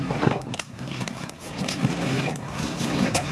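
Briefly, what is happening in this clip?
Close-miked biting and chewing of a flaky sausage pastry, with many small crisp crackles from the crust throughout.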